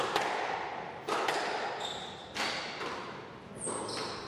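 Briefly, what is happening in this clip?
Squash rally.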